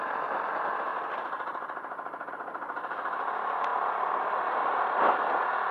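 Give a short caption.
Motorcycle engine running steadily while riding at road speed on a snowy road.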